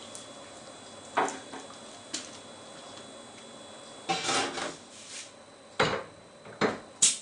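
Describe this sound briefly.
Stainless steel lid of a Speidel Braumeister brewing kettle clanking, with a short metallic ring, as it is lifted for a hop addition and set back.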